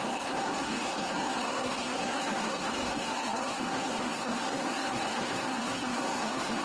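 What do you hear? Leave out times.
Bench drill press running at its top spindle speed with a magnet demagnetizer tool spinning in the chuck, a steady motor whine.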